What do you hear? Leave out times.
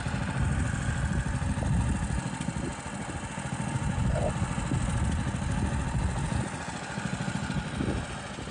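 Small engine running steadily, driving a water pump that draws water out of the pond.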